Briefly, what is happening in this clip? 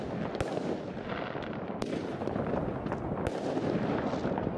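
Fireworks going off without pause.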